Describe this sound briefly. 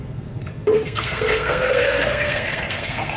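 Water poured into a plastic shaker bottle.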